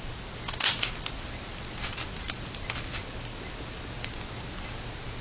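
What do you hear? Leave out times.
Scissors snipping the thin aluminum wall of a soda can, cutting small triangular notches into its edge.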